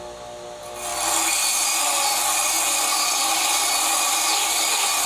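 Bench grinder running with a steady hum. About a second in, a hand-held star-wheel dresser is pressed against the spinning grinding wheel, and a loud, harsh hiss of dressing holds for about five seconds, then cuts off sharply near the end. The dresser's cutter wheels, on a newly turned bushing, are turning freely rather than locking up.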